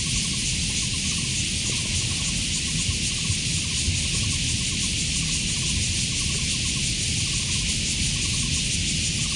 Changbin Township, Taiwan - Cicadas sound
Cicadas sound, Frogs sound, Birds singing, Traffic Sound
Zoom H2n MS+XY